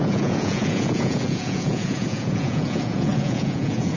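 Steady rumble of a vehicle driving along a road: engine and road noise, even throughout.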